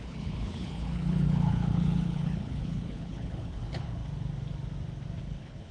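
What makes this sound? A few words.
vehicle engine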